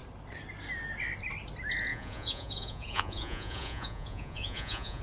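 Small songbirds singing: a quick run of varied high chirps and warbled notes, busiest in the middle of the stretch.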